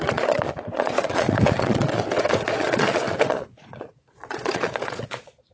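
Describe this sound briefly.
Wooden toy truck pushed by hand over gritty sandy ground.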